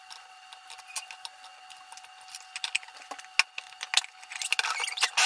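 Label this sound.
food chopper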